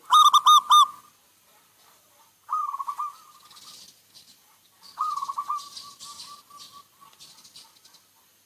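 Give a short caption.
Zebra doves cooing back and forth.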